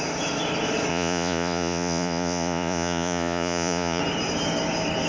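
Engine of a cable-logging tractor running steadily under load as it winches a log in by cable, with a low hum underneath.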